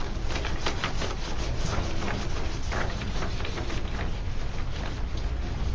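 Marker writing being wiped off a whiteboard: a rapid, irregular run of short rubbing scuffs.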